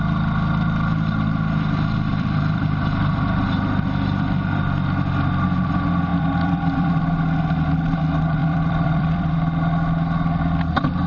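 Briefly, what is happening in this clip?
Motorcycle engine running under way, heard from on the bike.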